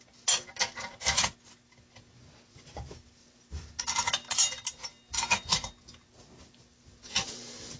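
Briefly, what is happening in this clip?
Metal clinks and clicks as a 7¼-inch toothed circular saw blade is handled and fitted onto an angle grinder's spindle and its flange nut is screwed on by hand, in several short clusters.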